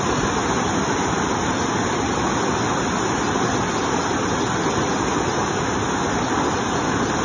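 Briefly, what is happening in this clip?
A rain-swollen mountain creek rushing over rocks and small cascades: a steady, unbroken wash of whitewater.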